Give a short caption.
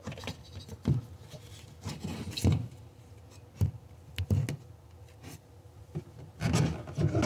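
Scattered knocks, clicks and rubbing from work on the tub drain parts.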